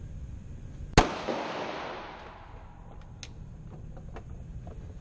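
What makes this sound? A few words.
pistol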